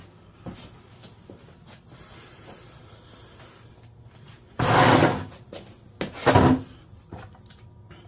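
Metal parts being handled on a steel frame: a few light clicks, then two short clattering scrapes about a second and a half apart, midway through.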